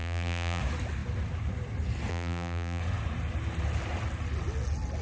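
Wind buffeting the microphone as a steady low rumble, with small waves lapping at the shoreline.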